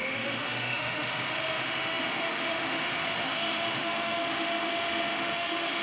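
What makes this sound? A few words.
meat grinder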